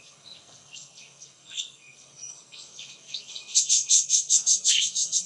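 Budgies (budgerigars) chirping and chattering, with scattered chirps at first, then a loud, fast run of repeated chirps, about eight a second, from about three and a half seconds in.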